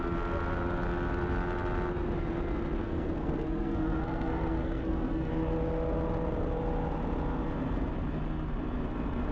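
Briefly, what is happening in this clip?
Sport motorcycle's engine at a steady cruise, its pitch drifting a little up and down, under heavy wind rumble on the microphone.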